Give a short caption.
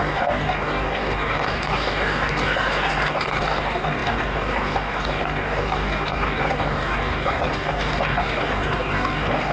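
Aquarium water bubbling and trickling.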